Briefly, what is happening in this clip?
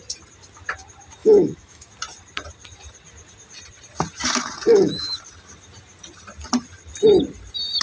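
Pigeons cooing.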